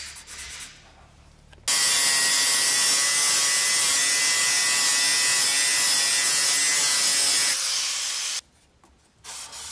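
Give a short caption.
Handheld angle grinder running against the painted sheet-steel floor of a car, cleaning it back to bare metal.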